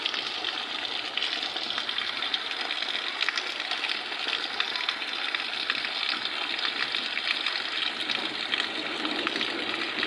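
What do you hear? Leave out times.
Heavy rain pouring steadily onto a flooded dirt courtyard, splashing into the standing water.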